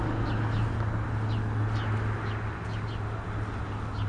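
Birds chirping: short, faint, falling chirps every half second to a second, over a steady low hum.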